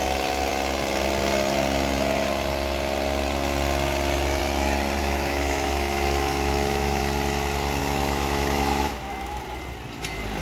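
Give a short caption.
Tractor diesel engines in a tug-of-war pull.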